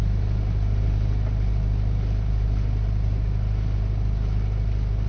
Maria-Theresialei, Antwerpen, Belgium - Walk to street works generator, Antwerp
This is a short walk to capture the low drones of a construction works generator that remains on all night, while the building is ongoing during the day. The audio file has a wide range of dynamics, with quieter walks at the start and finish, and the louder drones starting around the 1:30 mark.
Equipment: Sony PCM - D100 and a little bit of processing.
Vlaanderen, België / Belgique / Belgien, 20 September 2021, 19:30